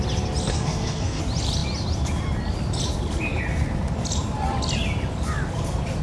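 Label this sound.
bird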